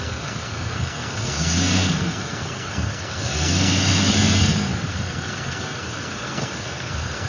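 Jeep Wrangler engine revving up and back down twice, about two seconds apart, straining to climb out of a muddy, water-filled ditch. Each rev comes with a hissing rush, and the engine idles between them.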